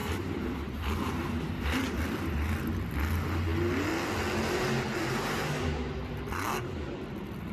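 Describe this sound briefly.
Monster truck's supercharged big-block V8 revving up and down over and over, with scattered sharp bangs.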